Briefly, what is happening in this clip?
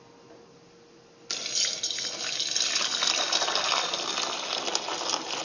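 A few sharp clinks.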